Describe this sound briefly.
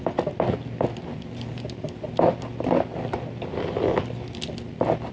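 Close-up ASMR hair-combing sounds, irregular crackly clicks and rustles of hair being combed out near the microphone.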